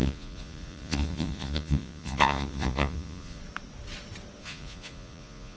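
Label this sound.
insects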